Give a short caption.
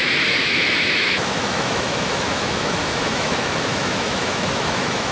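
Steady rushing of large waterfalls plunging into rocky gorges, a dense even noise of falling water. The sound changes abruptly several times as different falls and river stretches follow each other.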